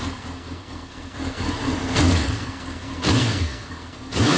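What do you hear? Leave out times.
Suzuki GSX1300R Hayabusa's inline-four engine, breathing through an aftermarket Akrapovic carbon slip-on muffler, idling steadily.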